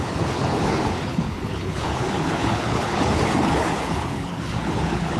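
Gentle sea surf washing ashore, swelling and easing, with wind rumbling on the microphone.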